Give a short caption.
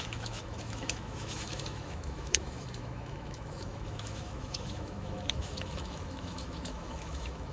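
Steady low background hum, with a few faint clicks and taps scattered through it.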